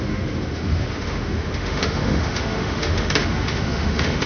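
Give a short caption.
Bus cabin sound: a steady low engine rumble with a faint whine that rises and falls as the bus moves off and slows in traffic, and scattered rattles and clicks from the body.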